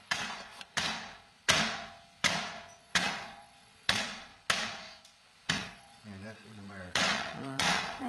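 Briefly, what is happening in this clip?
A door being beaten in with repeated heavy blows.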